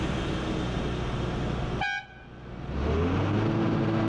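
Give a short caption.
Engine of a DESEC TL 70 turnout-laying machine running steadily, a loud hum with a clear pitch.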